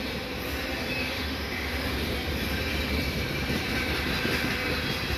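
Loaded three-bay covered hopper cars of a heavy potash unit train rolling past at speed: a steady rumble of steel wheels on the rails.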